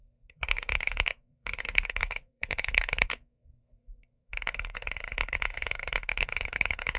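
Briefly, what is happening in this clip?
Typing on a Leobog Hi75 mechanical keyboard with Nimbus linear switches and MDA-profile PBT keycaps.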